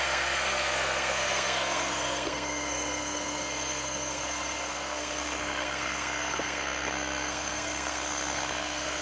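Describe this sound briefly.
Radio-controlled model helicopter flying.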